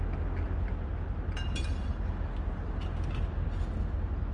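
A steady low rumble, with scattered light clicks and one short ringing clink just under two seconds in.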